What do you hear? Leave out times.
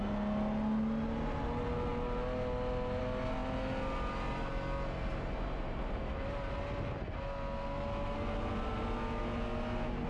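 Spec E30 BMW race car's straight-six engine, heard from inside the stripped cabin, running hard at high revs under racing load.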